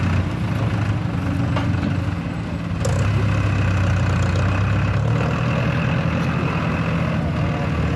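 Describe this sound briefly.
Tractor diesel engine running as it pulls a mounted plough across the grass, its note swelling and easing several times, with a few short knocks.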